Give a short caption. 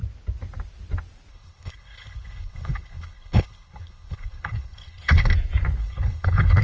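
A hooked bass thrashing and splashing at the surface beside a fishing boat, with knocks and bumps on the boat.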